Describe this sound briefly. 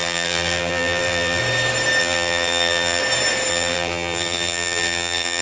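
Table saw running with a single blade, cutting a rabbet into solid ash panels in a series of passes.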